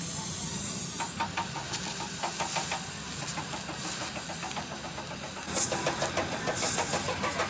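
An engine running with a rapid, regular knocking, over a steady high hiss.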